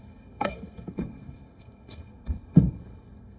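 Handling noise of printmaking tools on a work table: a few light knocks about half a second in, and one heavier, low thump about two and a half seconds in as a palette knife and an ink tin are set down and moved.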